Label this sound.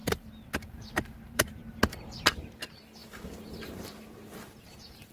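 digging tool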